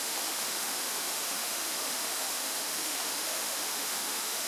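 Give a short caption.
A steady, even rushing noise like running water, unchanging throughout with no distinct events.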